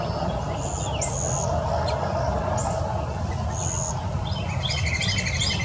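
Wild songbirds calling: short, high whistled notes repeat about every second and a half, and near the end a fast, chattering phrase of rapid notes. A steady low rumble runs underneath.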